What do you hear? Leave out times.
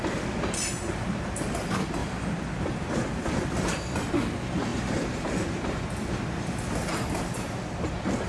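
Freight train of refrigerated boxcars rolling past at a grade crossing: steady wheel rumble and clickety-clack over the rail joints, with brief high wheel squeals now and then.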